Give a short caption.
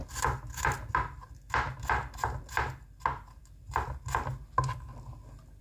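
Kitchen knife slicing garlic cloves on a cutting board.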